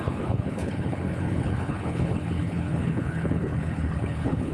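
Two-wheeler's engine running steadily while riding along, with wind rushing over the microphone.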